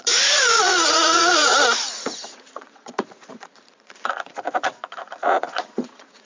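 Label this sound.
cutoff wheel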